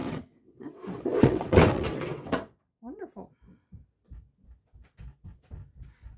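A loud crash and clatter of things knocked over and falling, lasting about a second and a half, followed by a scatter of small light knocks.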